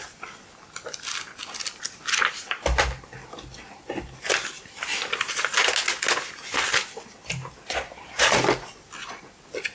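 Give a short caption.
Paper and cardboard rustling and crinkling as hands handle a manual and printed leaflets inside a cardboard box, with a couple of dull knocks against the box.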